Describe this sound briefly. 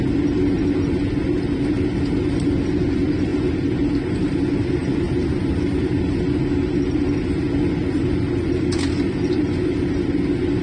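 Cabin noise inside a Boeing 787-8 rolling out on the runway just after landing: a steady low rumble of engines and wheels, with spoilers deployed, that slowly gets quieter as the aircraft slows.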